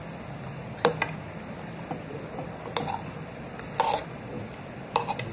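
A metal spoon and fork clinking and scraping against a bowl while eating: a dozen or so uneven light clicks, with one short scrape a little past the middle and the sharpest clicks about half a second in and near the end.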